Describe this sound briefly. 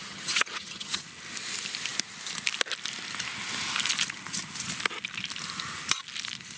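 Ground beef frying in a pan, with steady sizzling and crackling.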